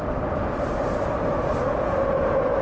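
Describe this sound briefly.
Commuter train approaching along the track toward the platform, its running noise growing steadily louder, with a steady whine.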